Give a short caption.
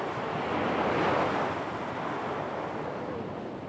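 Small sea waves breaking and washing in over a pebble beach, swelling and easing as each wave comes in, with wind buffeting the microphone.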